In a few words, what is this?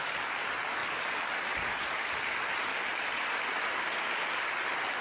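audience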